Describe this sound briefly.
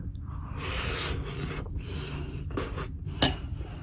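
Eating sounds: a person chewing a spoonful of rice, egg and beef.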